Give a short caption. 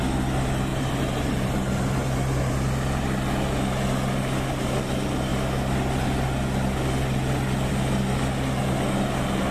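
Airbus EC175 twin-turboshaft helicopter running on the ground with its main rotor turning: a loud, steady drone that stays unchanged throughout.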